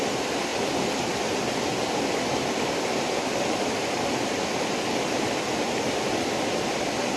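Steady, even rushing hiss with no distinct sounds in it.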